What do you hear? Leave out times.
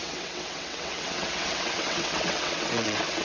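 Raw frogs dropped all at once into hot oil in a steel wok: the oil bursts into a loud hiss, which settles into steady, vigorous bubbling and crackling as deep-frying begins.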